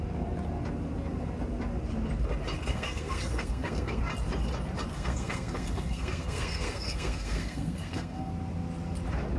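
Caterpillar 320D excavator's six-cylinder diesel engine running under load with its hydraulics working. From about two to seven and a half seconds in, dense metallic clattering and scraping as the bucket digs into the sandy, rocky ground.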